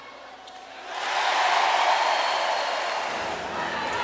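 Crowd in an indoor arena cheering, swelling about a second in from a lull and then staying loud.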